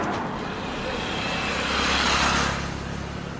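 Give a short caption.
Road traffic.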